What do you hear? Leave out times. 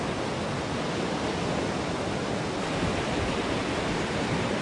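Steady rushing noise of ocean surf breaking on a reef, a constant wash that swells a little now and then.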